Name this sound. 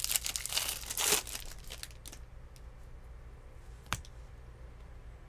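card pack wrapper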